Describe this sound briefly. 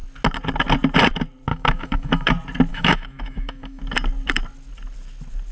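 Irregular knocks, thuds and scrapes from footsteps and from handling a camera carried with a Nerf blaster, over a low rumble.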